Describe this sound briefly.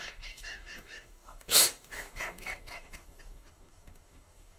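Hard, breathless laughter: a long falling wail.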